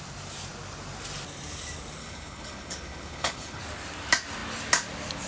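Three sharp metal clacks in the second half, as a metal spatula strikes the steel flat-top griddle while chopping kebab meat, over a steady low rumble.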